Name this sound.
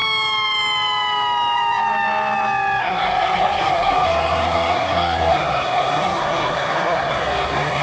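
siren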